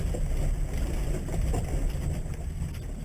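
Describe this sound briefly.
A 4WD heard from inside its cabin, crawling down a rough rocky track: a steady low engine and drivetrain rumble with the odd knock and clunk as the tyres go over rocks and ruts.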